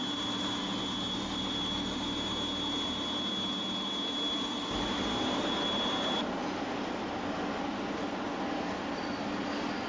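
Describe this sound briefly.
CNC milling head running under coolant: chamfering a steel ring with a steady high whine over the spray of coolant.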